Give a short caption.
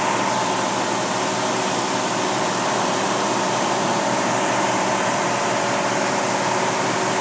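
Hanna tunnel car wash machinery running: conveyor, rotating wrap-around brushes and spray arches, a loud steady mechanical hum with several steady tones.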